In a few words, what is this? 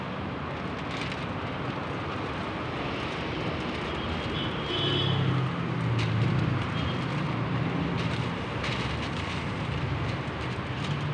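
background hum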